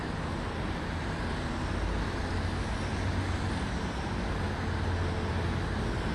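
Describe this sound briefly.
Steady outdoor city background noise: a low rumble of distant road traffic.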